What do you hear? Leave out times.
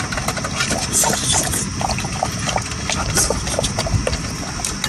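A dog eating, chewing with an irregular run of small clicks and smacks.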